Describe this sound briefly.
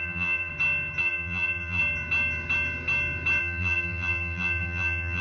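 Diesel-hauled freight train passing at speed.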